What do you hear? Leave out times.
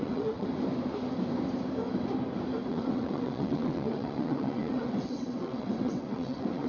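Loaded coal train's cars rolling steadily past, a continuous rumble of steel wheels on rail.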